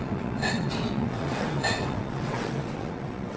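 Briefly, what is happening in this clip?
Crockery and cutlery clinking in a restaurant kitchen: a few sharp ringing clinks of spoon and ceramic bowl.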